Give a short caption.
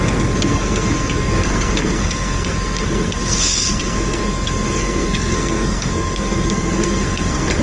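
Steady low rumble of wind.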